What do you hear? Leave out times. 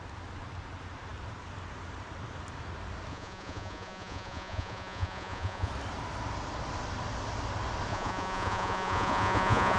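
Road traffic on a wet road below.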